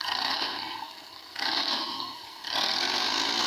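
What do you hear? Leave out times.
Mahindra 275 DI tractor's diesel engine, hitched to a trolley in deep sand, ticking over quietly.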